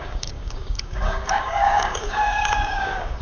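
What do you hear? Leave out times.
Crisp crunching of raw green mango being bitten and chewed, heard as scattered sharp clicks.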